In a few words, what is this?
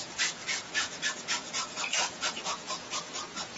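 kitten claws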